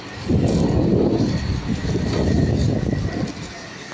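Wind from a running Britânia BVT510 Turbo table fan buffeting the microphone at close range: a loud, uneven rumble that starts suddenly about half a second in and drops away near the end.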